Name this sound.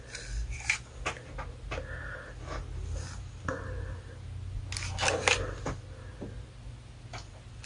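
hair waver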